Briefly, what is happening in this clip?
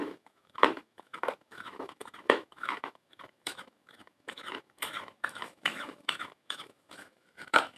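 Close-miked crunching and chewing of dry clay pieces.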